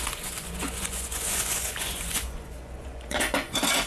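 Clear plastic wrapping rustling around a folded metal light stand, then, about a second before the end, a quick run of metallic clinks and clanks as the stand is set down among the other folded metal light stands.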